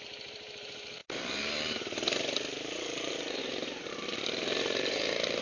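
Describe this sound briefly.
A trials motorcycle engine running steadily at idle close to the microphone.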